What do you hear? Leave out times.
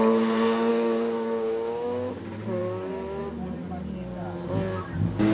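Peugeot 106 rally car's four-cylinder engine revving hard through a slalom course, its note climbing and dropping again and again as the car accelerates, shifts and slows between the cones.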